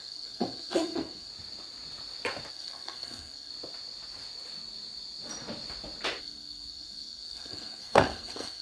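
Two cats play-fighting on a tatami mat: a few short scuffles and soft thumps, the loudest near the end. A steady high-pitched whine runs underneath.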